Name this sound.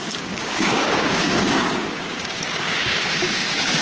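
waves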